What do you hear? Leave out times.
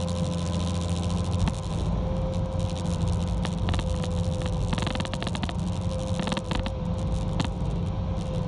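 Bobcat T590 track loader's diesel engine running steadily under work, with a steady whine above the engine's hum. A few sharp clicks and knocks occur along the way.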